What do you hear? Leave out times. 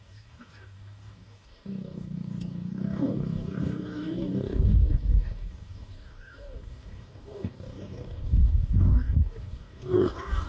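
Mating lions growling.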